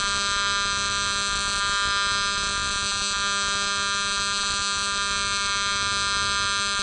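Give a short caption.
AC TIG welding arc on aluminum buzzing steadily, a constant high-pitched electric buzz.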